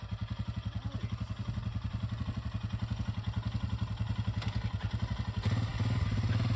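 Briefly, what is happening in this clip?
Royal Enfield Himalayan's 411 cc single-cylinder engine, just started, idling with a steady rapid pulse.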